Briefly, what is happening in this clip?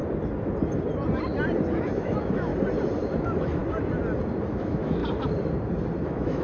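1932 R1 subway car running through a tunnel: a steady, loud rumble of steel wheels on rail and traction motors.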